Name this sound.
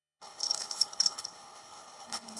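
hand tools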